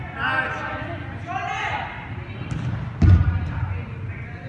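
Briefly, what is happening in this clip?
Players' shouted calls echoing around an indoor turf hall.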